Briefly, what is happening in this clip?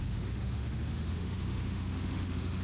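Heavy truck engine running steadily with a low, even drone.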